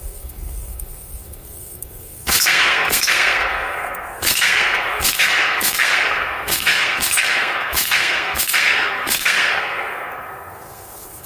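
Ruger 10/22 semi-automatic .22 rimfire rifle fired ten times: two quick shots, a short pause, then eight more at a steady pace of about one and a half shots a second. Each shot is a sharp crack with a fading echo.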